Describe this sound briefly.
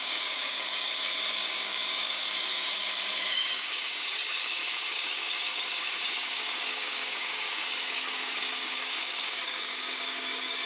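Old Craftsman bandsaw running steadily and ripping a small bark-covered log into slabs.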